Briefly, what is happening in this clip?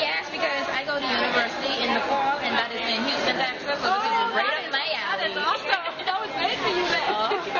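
Many voices talking at once in a large hall: steady, overlapping crowd chatter with no single clear speaker.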